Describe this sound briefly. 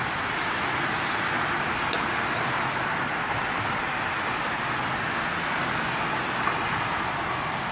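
Steady road traffic noise from cars crossing the overpass.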